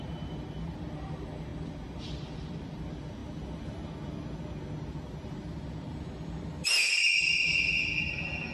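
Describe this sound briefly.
Renfe Rodalies series 447 electric train standing at an underground platform, its equipment giving a steady low hum.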